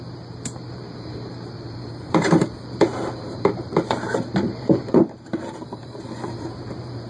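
A quick series of sharp wooden knocks and clicks, about eight over three seconds, as the hinged pine lid of a small box is handled and lifted open. A faint steady electrical hum sits underneath.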